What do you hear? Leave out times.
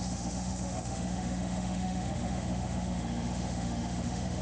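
Hot-rod car engine running steadily at low revs while the car creeps along at walking pace, a deep, even note throughout.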